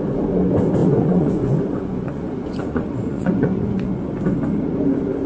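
Steady low rumble of a train running, with scattered light clicks, dropping away abruptly near the end.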